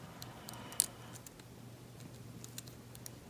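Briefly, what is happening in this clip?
Lock pick and tension tool clicking against the pins and keyway of an EVVA euro cylinder as it is picked.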